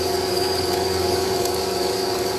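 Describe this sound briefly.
Large engine lathe taking a heavy cut in a steel hydraulic cylinder head blank with coolant flowing: a steady machine whine under the noise of the tool cutting steel.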